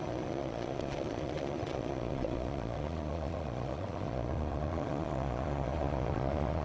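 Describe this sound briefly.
Van's RV-8 light aircraft's piston engine and propeller running steadily as a continuous drone.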